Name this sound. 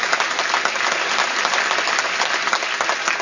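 audience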